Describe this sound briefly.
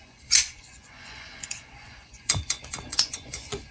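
MBK Mini Old Guard folding knife being opened and closed by hand to test its action: sharp clicks as the blade snaps open and shut on its pivot.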